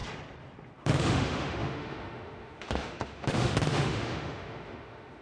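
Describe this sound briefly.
Senatore Fireworks aerial shells bursting.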